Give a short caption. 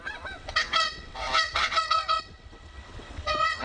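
A flock of geese honking in flight: rapid volleys of overlapping honks from several birds, broken by short pauses.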